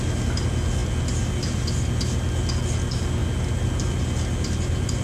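Pen tip tapping and scratching on an interactive whiteboard as words are written: a string of faint, irregular light ticks over a steady low room hum.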